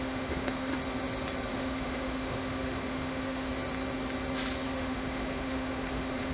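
Steady electrical hum and hiss of a TIG welding setup, with a single sharp click about half a second in. The arc welding stainless exhaust tubing with no filler rod adds no clear sound of its own over the hum.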